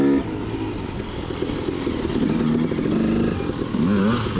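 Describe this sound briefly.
Dirt bike engine under riding load, revving up and down over and over as the throttle is opened and closed.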